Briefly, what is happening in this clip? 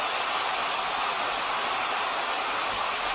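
Steady, unbroken hiss of heavy rain during a flash flood.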